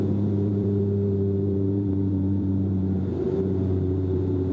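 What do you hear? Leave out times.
Bombardier Dash-8 Q400 turboprop heard from inside the cabin in the climb: a steady propeller drone with a low hum over engine and air rush.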